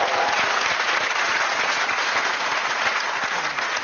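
Studio audience applauding, a dense steady clatter of many hands that eases off slightly toward the end.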